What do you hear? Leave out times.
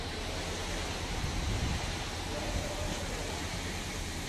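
Heavy rain falling steadily: a dense, even hiss with a low rumble underneath.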